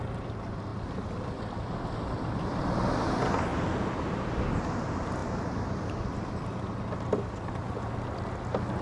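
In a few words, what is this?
boat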